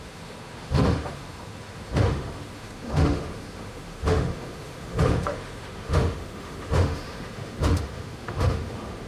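4-4-0 steam locomotive, a replica of a Civil War-era engine, working at low speed. Its exhaust chuffs about once a second and gradually quickens as the train gathers pace.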